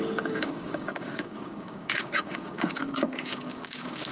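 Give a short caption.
A cardboard box being cut open and unpacked by hand: scattered light clicks and taps.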